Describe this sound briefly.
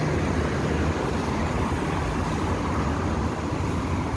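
Road traffic on a multi-lane boulevard: a steady rush of passing cars, with the engine hum of individual vehicles swelling and fading several times.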